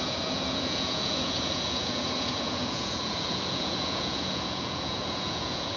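Stuttgart Stadtbahn light-rail train running slowly past, with a steady high-pitched wheel squeal over the rolling noise. The sound eases slightly as the train moves off.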